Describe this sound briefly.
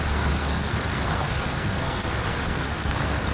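Steady rain falling on a flooded road, an even hiss, with a few sharp taps.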